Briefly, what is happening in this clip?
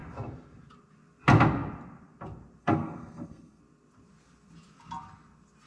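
Heavy metal clunks as a new rear axle with a C-clip eliminator is shoved and worked into a Chevy 12-bolt axle housing.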